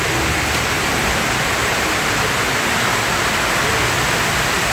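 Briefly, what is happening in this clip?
Steady rush and splash of a large fountain's many water jets falling back into its basin.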